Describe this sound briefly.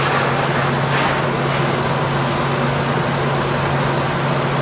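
Steady hum and rushing noise of commercial kitchen equipment around a large cauldron at a rolling boil. A few light metal clinks of a mesh skimmer against the pot come through.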